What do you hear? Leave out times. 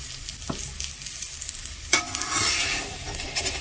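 A pancake frying quietly in a ceramic-coated frying pan, the fat around it sizzling steadily. Scattered clicks and scrapes come from a slotted metal spatula against the pan.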